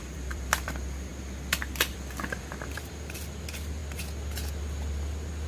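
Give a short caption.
A series of sharp knocks or chopping strikes, about a dozen, irregularly spaced.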